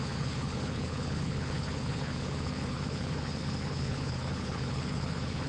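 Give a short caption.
Engine of a belt-driven drum concrete mixer running steadily.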